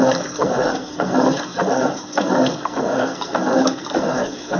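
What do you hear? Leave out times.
Electrolux Turbo Limpeza 8 kg top-load washing machine agitating a load of rugs with its turbo agitation.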